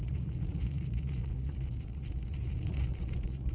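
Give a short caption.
A car driving on a slushy, snowy road: a steady low rumble of engine and tyres, with scattered ticks and spatters from the wet road surface.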